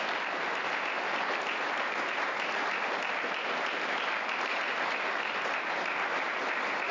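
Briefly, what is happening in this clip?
Large crowd applauding steadily, a dense unbroken clapping.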